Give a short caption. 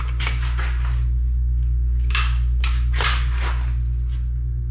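Metal tools and parts clinking and knocking intermittently as they are handled on a New Process 208 transfer case, over a loud steady low hum.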